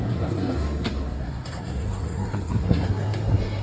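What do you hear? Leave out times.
Heavy knife slicing a large sole on a wooden chopping block, with a few sharp knocks of the blade against the wood, over a steady low engine rumble from a nearby vehicle and background voices.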